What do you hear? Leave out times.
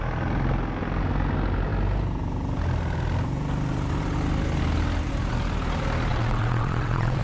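A vehicle engine running under load as it drives up a climb.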